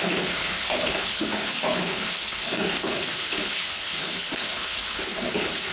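Sliced onions, garlic, ginger and green chillies sizzling in butter in a kadhai while a spatula stirs them, each stroke scraping the pan about twice a second. One sharp tick about four and a half seconds in.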